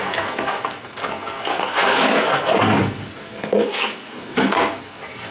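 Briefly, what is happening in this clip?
Cardboard riflescope box being opened by hand: end flaps pulled open and the white inner box slid out, with card rustling and several louder scrapes.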